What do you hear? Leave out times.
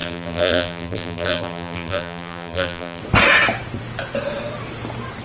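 Wet mouth noises of eating and drinking.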